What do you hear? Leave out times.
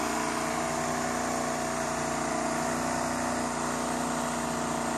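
Old tow truck's engine held at high revs through a long burnout, its pitch shifting up and down several times as the throttle changes, with the rear tyres spinning and squealing against the pavement.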